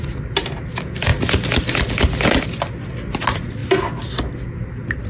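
Tarot cards being handled and dealt onto a wooden tabletop: scattered light taps and flicks of card stock, the sharpest about two and a half seconds in.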